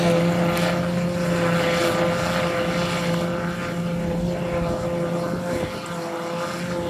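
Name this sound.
forage harvester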